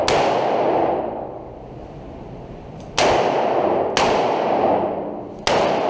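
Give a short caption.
Handgun shots fired in an indoor range.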